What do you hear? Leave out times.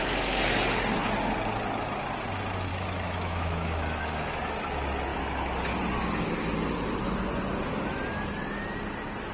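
Fire engine's diesel engine running as the truck drives up and passes close by.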